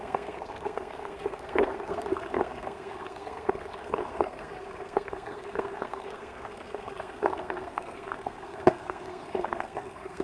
Sound effects > Objects / House appliances
Gladys Hydrophone recording of water pouring into a bathroom sink from a tap at various flow rates including draining water from the sink.